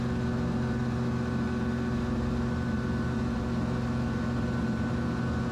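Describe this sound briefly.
Deck crane's hydraulic drive running steadily.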